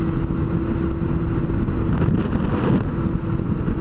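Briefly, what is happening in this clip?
Yamaha sport bike's inline-four engine running at highway speed under heavy wind rush on a helmet-mounted camera, its note climbing slowly a couple of times as the bike gains speed.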